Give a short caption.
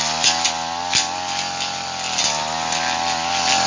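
Backpack brush cutter's small engine running while cutting thick grass.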